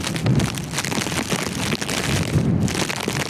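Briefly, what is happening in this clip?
Blizzard wind gusting over the microphone in low rumbling swells, with walking footsteps crunching in fresh snow.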